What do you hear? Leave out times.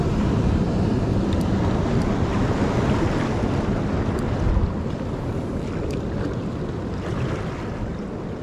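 Surf washing in and out around jetty rocks, with wind buffeting the microphone.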